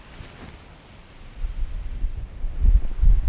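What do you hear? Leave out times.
Wind buffeting the camera's microphone: a low rumble that swells and drops in repeated uneven gusts.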